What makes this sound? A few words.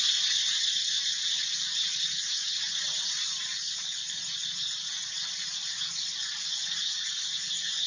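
insects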